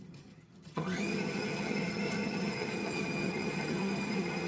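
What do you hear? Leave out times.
Tabletop bowl cutter running, its blades chopping salted beef, pork and pork fat into fine sausage forcemeat.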